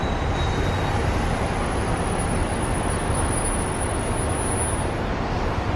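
Steady rumble and hiss of distant urban traffic, even and unbroken, with no distinct events. A faint high-pitched whine runs through the middle.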